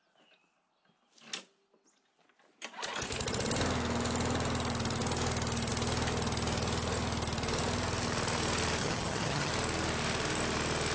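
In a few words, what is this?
excavator engine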